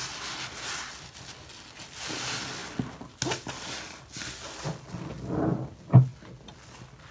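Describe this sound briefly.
A soap-lathered sponge being squeezed, scrubbed and wrung by hand: wet squishing and crackling foam, with runs of quick squeezes.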